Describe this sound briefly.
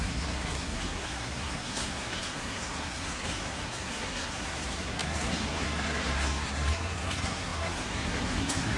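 Steady rain falling, with individual drops ticking sharply on nearby surfaces. Low rolls of thunder swell up a few times.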